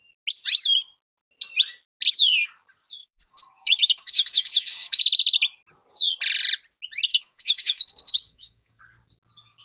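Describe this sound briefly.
European goldfinch singing.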